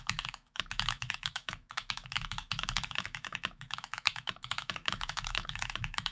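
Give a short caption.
Fast, continuous typing on a Discipline v2 mechanical keyboard with JWK H1 linear switches lubed with 205g0 and Staebies stabilizers.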